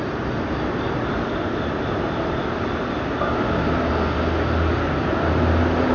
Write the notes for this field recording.
Bangbae 5th Deconstruction Zone, Cricket, 방배5주택재건축지역, 낮 귀뚜라미